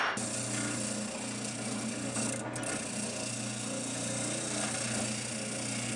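Benchtop spindle sander switched on about a third of half a second in with a sharp start, then running steadily with a low motor hum, its drum sanding the curved edge of a wooden chopping board.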